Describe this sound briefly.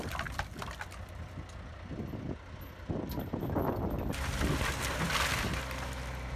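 Stationary compactor running as it packs wood pallets into a roll-off container, a steady mechanical hum with occasional cracks of wood.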